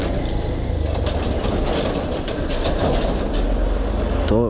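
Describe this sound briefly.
Motorcycle running at low speed on a rough dirt road, with steady deep wind rumble on the microphone and scattered small clicks and knocks.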